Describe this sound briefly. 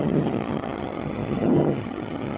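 Boeing 777-300ER's GE90 jet engines passing low overhead on approach.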